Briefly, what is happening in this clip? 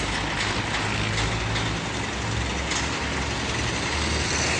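Diesel engine of a pick-and-carry mobile crane running steadily.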